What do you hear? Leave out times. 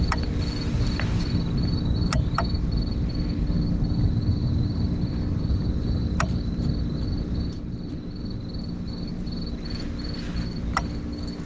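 A cricket trilling steadily in rapid, even pulses.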